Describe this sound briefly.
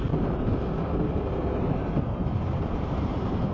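Yamaha NMAX 2022 scooter's 155 cc single-cylinder engine running steadily at cruising speed, mixed with wind and road noise.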